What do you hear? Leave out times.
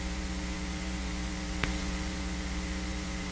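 Eurorack modular system's output carrying a steady mains-type hum and buzz, the noise the owner traces to the case's switching power supply.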